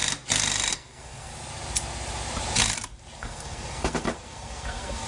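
Impact wrench hammering in short bursts as it drives a pulley down onto a power steering pump shaft with a pulley installer tool; the bursts stop about half a second in, with one more short burst about two and a half seconds in. A low steady hum comes in near the end.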